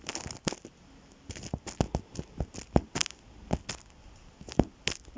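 A cat nosing and sniffing right at the phone, its face against the microphone: a string of irregular short clicks and scratchy rustles, about a dozen, stopping about five seconds in.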